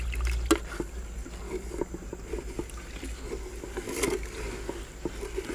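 Wooden ladle stirring rice in coconut milk and water in a metal pot: irregular sloshing and swishing of liquid, with a few sharp clicks, the strongest within the first second and at about four seconds.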